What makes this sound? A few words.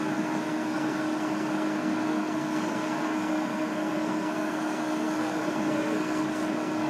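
machinery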